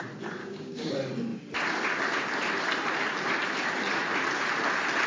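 Audience applauding in a large hall. The clapping cuts in suddenly about one and a half seconds in, after faint voices.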